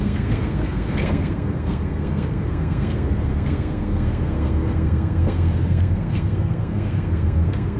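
Inside the passenger cabin of a LiAZ 5292 city bus: a steady low drone of the bus's engine and running gear, under a hiss of tyres on the wet road. The hiss drops away about one and a half seconds in and comes back near the end.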